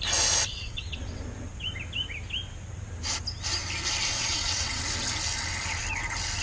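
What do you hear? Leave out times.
Aerosol carburetor cleaner sprayed through its red extension straw into carburetor jets to flush out clogged holes, in hissing squirts.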